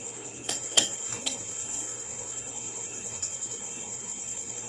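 A steady, high-pitched pulsing trill in the background, with a few faint sharp clicks about a second in.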